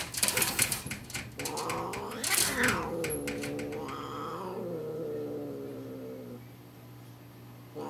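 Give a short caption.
Two cats yowling at each other through a door screen in long, wavering caterwauls that rise and fall in pitch.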